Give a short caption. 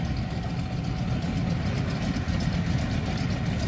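Hot-rod and classic-car engines running at a slow crawl with a steady low exhaust rumble, among them a rat-rod pickup with an exposed engine and side-mounted exhaust pipes.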